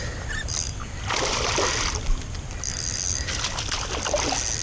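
Hooked smallmouth bass splashing at the water's surface as it fights the line, in two bursts: a short one about one and a half seconds in, and a longer one near the end.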